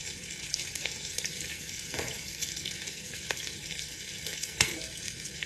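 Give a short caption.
Steady rain pattering on a window pane: a dense hiss of fine drop taps, with a few sharper single drop hits standing out now and then.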